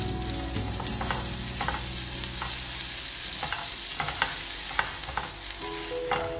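Melted butter sizzling in a hot grill pan, a steady hiss with scattered crackling pops, as a silicone brush spreads it over the ridges.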